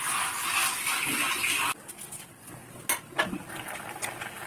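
A steady watery rush for about two seconds that cuts off abruptly, then two sharp knocks about a third of a second apart over the fainter bubbling of curry boiling in a steel kadai.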